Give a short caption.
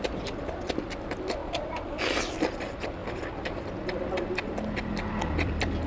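Close-miked eating sounds: many small wet, sticky clicks and squelches as a bare hand kneads rice into oily mutton fat curry and the food is chewed.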